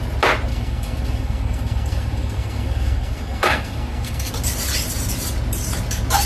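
Salt and pepper shakers in use over a pot of mashed potatoes: two sharp knocks about three seconds apart and a faint rattle of shaking, over a steady low hum.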